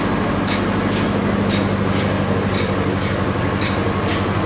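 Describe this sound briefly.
A motor-driven sugarcane crushing mill (trapiche) running steadily under load as cane is fed through its geared iron rollers: a loud, constant mechanical drone with a fast, regular clicking from the gearing.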